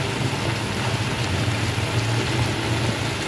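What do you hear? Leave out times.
Chicken and potato curry sizzling steadily in a kadai over the heat, with a low steady hum beneath.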